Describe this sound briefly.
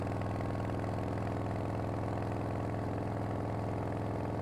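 Harley-Davidson Panhead V-twin engine of a chopper pulling under way.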